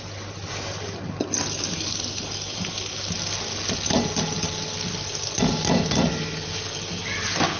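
Sliced onions frying in hot ghee in a steel kadhai: a steady sizzle that starts about one and a half seconds in as the onions go into the pan, with a few sharp clicks from the spoon stirring against the pan partway through.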